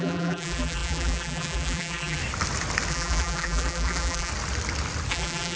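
Falling water pattering and hissing steadily, with faint light drips, starting about half a second in.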